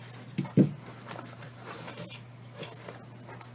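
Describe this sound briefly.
Pocketknife blade scraping and slitting the tape on a cardboard mailing box: faint, intermittent scratches with a few sharp clicks and taps.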